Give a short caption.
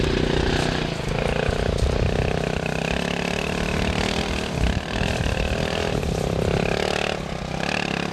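250cc GIO GT2502s dune buggy engine revving up and down as it is driven over rough ground, with two stretches of rushing noise.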